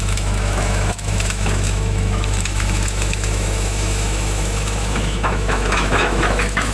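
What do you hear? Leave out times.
Hydraulic excavator's diesel engine running steadily, with several bursts of crackling and snapping as the bucket pushes through palm fronds and undergrowth.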